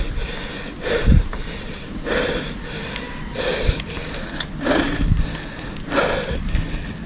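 A cyclist breathing hard while pedalling up a steep climb, with a heavy breath about every second and a few low thumps on the microphone.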